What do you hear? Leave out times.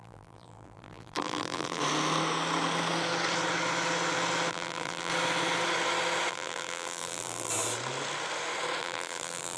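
Two light knocks.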